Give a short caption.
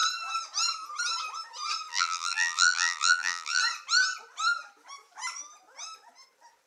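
A litter of two-week-old White Swiss Shepherd puppies squealing and whining together in many short high-pitched cries, eager to nurse as their mother comes to them.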